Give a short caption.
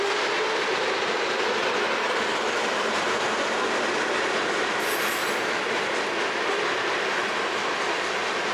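Union Pacific freight train's covered hopper cars rolling past at speed: a steady rumble and clatter of steel wheels on the rails.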